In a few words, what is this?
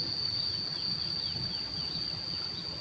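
insects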